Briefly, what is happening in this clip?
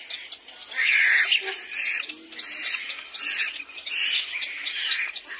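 Little black cormorant chicks calling in the nest: harsh, raspy begging calls in repeated bouts.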